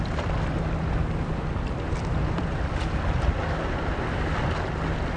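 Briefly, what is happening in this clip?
Steady wind rushing over the microphone, with small sea waves lapping against the inflatable fishing boat and a few faint ticks of water.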